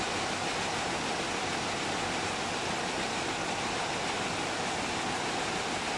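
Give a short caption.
Picanol rapier weaving looms running at full speed: a dense, unbroken mechanical clatter. Many looms in the weaving hall run together.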